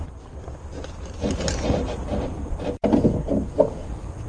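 Light, irregular knocks and rubbing from a socket tool and hands working on the window regulator bolts inside a car door's inner metal panel. There are two clusters of small clatters, the second just after a brief break about three seconds in.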